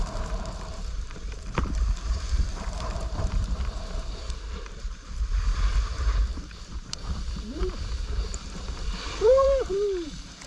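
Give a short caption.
Snowboard sliding and scraping over packed snow, with wind rumbling steadily on the body-worn camera's microphone; the scraping swells and fades with each turn.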